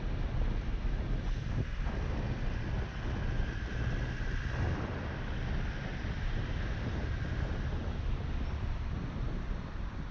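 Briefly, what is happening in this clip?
Road traffic heard from a bicycle riding in town traffic: the engines and tyres of a van and buses close alongside, with steady wind rush over the microphone.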